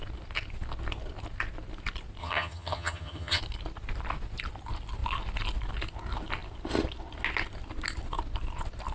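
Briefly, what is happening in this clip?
Close-miked eating sounds: chewing and crunching food, with many short, irregular crisp crunches.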